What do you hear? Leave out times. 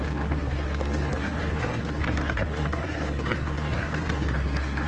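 Vehicle engine running steadily while on the move, with a low drone and a wavering hum.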